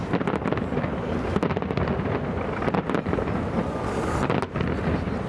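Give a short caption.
Fireworks display: aerial shells going off in many bangs in quick, irregular succession over a continuous low rumble.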